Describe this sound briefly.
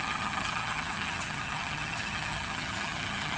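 Sonalika RX 47 tractor's diesel engine running steadily while it drives a Kartar round baler through straw, the baler working behind it.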